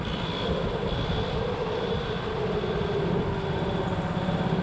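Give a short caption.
Go-kart running laps at speed, heard from the driver's seat: steady motor and tyre noise with a pitch that rises and falls through the corners.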